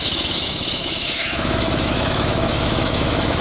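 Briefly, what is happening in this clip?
A homemade engine-driven circular sawbench running steadily while its blade rips teak boards.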